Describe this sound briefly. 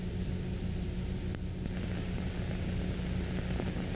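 Steady hiss with a low electrical hum.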